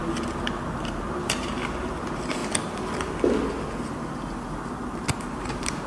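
Light handling noise: a few faint clicks and a soft knock as a cardboard hang tag on a jersey is turned over in the hands. Steady background hum underneath.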